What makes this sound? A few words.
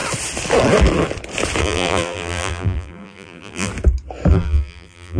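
rustling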